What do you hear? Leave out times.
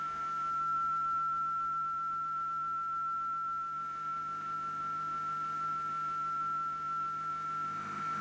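IMER Masonry 750 masonry saw cutting through a clay brick: a loud grinding hiss over the blade's steady high whine.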